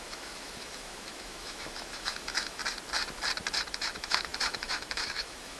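Quick, faint scratchy scrubbing strokes on the wire terminals of a Johnson 90 hp outboard, as oily, green-corroded contacts are polished clean. The scrubbing begins about one and a half seconds in and stops shortly before the end.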